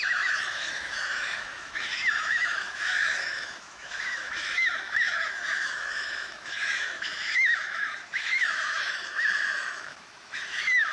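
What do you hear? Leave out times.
Young white storks begging for food at the nest: a near-continuous chorus of shrill, wavering calls, with a couple of short breaks.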